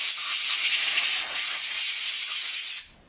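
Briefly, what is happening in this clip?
Compressed air hissing from a nozzle as it is blown into the switch wells of a TRS-80 Model 1 keyboard to clear dried residue off the key contacts.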